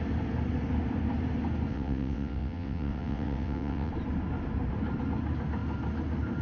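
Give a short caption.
Heavy diesel construction machinery engines running steadily under load, as dump trucks and earthmoving machines work rock and dirt.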